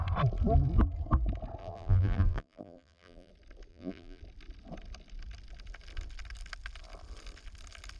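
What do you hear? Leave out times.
Shallow seawater sloshing and gurgling around the camera as it moves through seagrass, with uneven low rumbling surges and scattered knocks.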